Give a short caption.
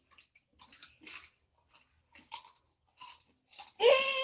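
Hot Cheetos and Takis being chewed with crisp, crackly crunches.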